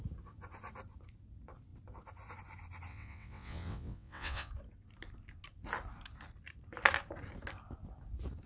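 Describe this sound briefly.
Coloured pencils scratching on paper in short spells as sprinkles are drawn on, with scattered light clicks and knocks of pencils being picked up and set down on a table.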